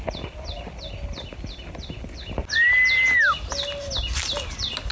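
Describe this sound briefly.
Birds calling.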